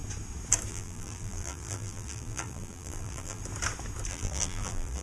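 Budgerigars making faint, scattered short clicks and ticks at an uneven pace of about three a second, over a low steady hum.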